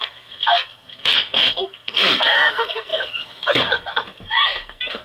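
Girls laughing in short, broken bursts, one with her hand over her mouth.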